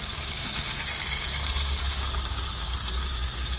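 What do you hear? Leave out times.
Live-steam 16mm-scale garden railway locomotive hauling a long train of small open wagons: a steady hiss with the rumble and rattle of the wagons' wheels on the track, growing fainter as the train runs away.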